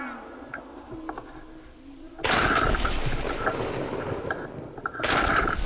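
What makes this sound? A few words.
shotgun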